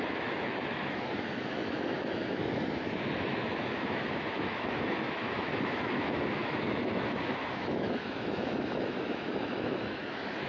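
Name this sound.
ocean surf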